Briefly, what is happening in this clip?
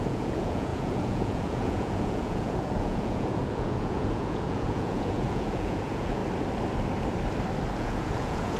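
Fast-flowing stream water rushing steadily.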